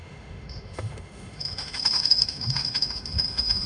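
Fixed-spool sea-fishing reel being wound in, a steady high whirr with fast fine ticking that starts just after a knock about a second in: the angler is striking at a bite and retrieving line.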